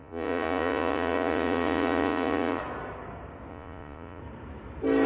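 Norfolk Southern locomotive horn sounding a chord: one long blast, then a shorter, louder blast about two seconds later, over a faint low rumble.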